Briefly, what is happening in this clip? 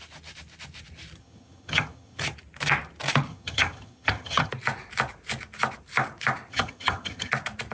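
Knife chopping on a cutting board in bursts: a quick run of about eight chops, a few scattered single chops.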